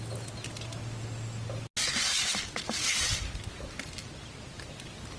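Hands rustling leaves and scratching dry sandy soil while setting bait under a plastic-bottle bird trap: faint scattered clicks over a low hum at first, then after an abrupt cut a louder rustling, crackling burst of about a second and a half, trailing off into light scratching.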